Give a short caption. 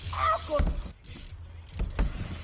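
Wind rumbling and buffeting on an action camera's microphone.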